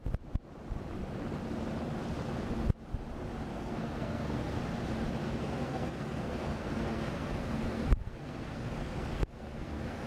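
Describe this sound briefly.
Wind buffeting the microphone over heavy rain, a steady rushing noise with a faint low hum beneath it, broken by several sharp knocks.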